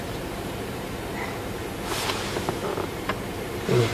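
Low steady hum inside a pickup's cabin, with a brief rustle about two seconds in and a few faint clicks after it.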